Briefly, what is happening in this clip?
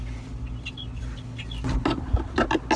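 Irregular light metallic clicks and taps of a hand tool working at the terminal connection on a motorcycle starter motor, as the cable connection is undone.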